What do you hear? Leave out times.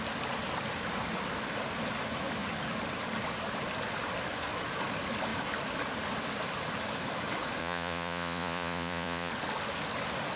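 Steady rushing of running water, like a small stream, continuing unchanged throughout.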